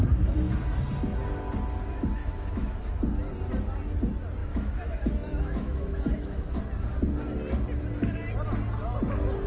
infront ex-casino hause, Glavni trg, Maribor - saturday night